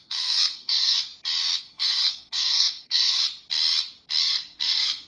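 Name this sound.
shrike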